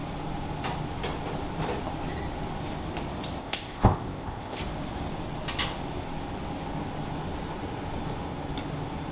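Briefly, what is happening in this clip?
Stainless-steel pans and a metal ladle clinking and knocking on the induction hob and pot rims as a pasta sauce is swirled and pasta water is ladled in, over a steady kitchen hum.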